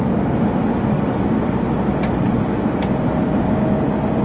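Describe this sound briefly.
Steady running noise of a W7 series Hokuriku Shinkansen heard inside the passenger car.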